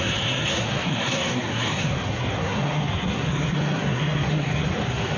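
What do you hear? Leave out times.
Steady low background rumble.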